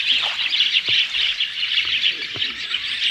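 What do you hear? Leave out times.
A chorus of many small birds chirping and twittering, a continuous dense stream of short, high notes.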